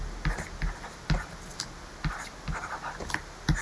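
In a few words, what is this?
stylus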